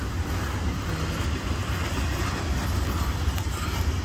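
Double-stack intermodal freight train rolling past close by: a steady low rumble with the hiss and clatter of its wheels on the rails.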